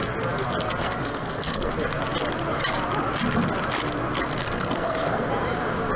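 Foil wrapper of a hockey card pack being handled and torn open, giving many scattered sharp crinkles and crackles. Background voices of a crowded hall run underneath.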